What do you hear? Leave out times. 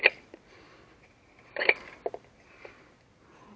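A rake-and-pan pooper scooper working dog droppings off dry grass. The rake swishes through the turf, with several sharp metallic clinks where the rake knocks against the metal pan.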